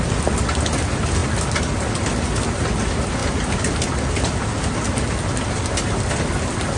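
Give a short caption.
Steady rain falling.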